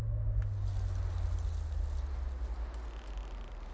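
A loud, deep rumble that starts suddenly and slowly fades, with a faint hiss above it.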